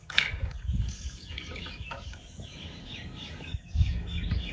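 Small birds chirping in a long series of short, falling notes, with a sharp click about half a second in and low knocking of jars and pots being handled.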